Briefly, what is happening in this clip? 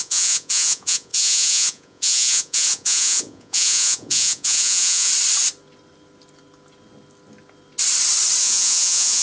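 Airbrush spraying paint: a loud hiss of air broken into many short bursts as the trigger is pressed and released.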